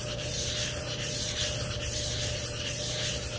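Micarta knife scale rubbed by hand on coarse sandpaper stuck to a granite surface plate: a continuous scratchy rasp rising and falling with each stroke of a figure-eight sanding pattern. The back of the scale is being flattened and its shiny surface roughed up so epoxy will grip.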